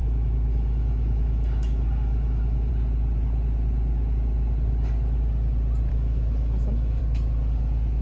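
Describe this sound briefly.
A steady, unbroken low rumble, the kind given off by distant road traffic.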